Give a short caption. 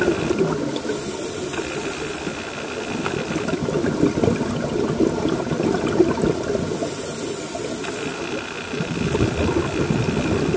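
Scuba divers breathing through regulators underwater.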